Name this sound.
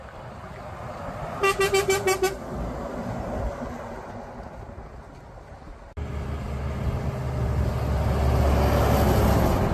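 truck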